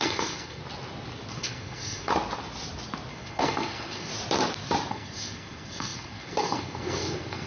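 Tennis rally on a hard court: a series of sharp pops as rackets strike the ball, with the ball bouncing on the court in between, one every second or two.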